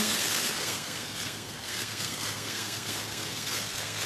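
Thin plastic trash bag liners rustling and crinkling as they are handled and pushed through one another. The rustle is loudest in the first second, then soft.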